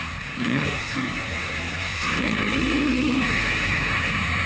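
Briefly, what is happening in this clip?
Motocross dirt bike engine revving hard and backing off again and again while riding the track, its pitch climbing and dropping with throttle and gear changes, over steady wind noise.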